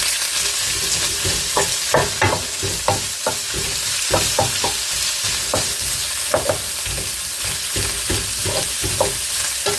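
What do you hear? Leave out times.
Sliced carrot, onion and pepper strips frying in hot oil in a pan.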